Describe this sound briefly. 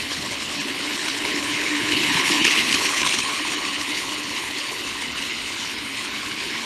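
Battery-powered DX Train toy trains running on plastic track, their small motors whirring steadily. The sound swells each time a train passes close, several times over.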